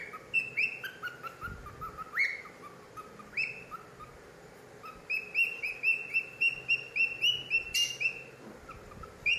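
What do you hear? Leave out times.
Cockatiel singing: runs of short, quick whistled chirps, many notes gliding down or up in pitch, with brief pauses between runs.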